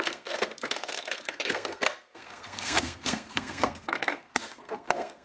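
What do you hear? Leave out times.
Clear plastic blister trays and cardboard toy boxes being handled and opened by gloved hands. The plastic crinkles and crackles in a dense, irregular run of sharp rustles.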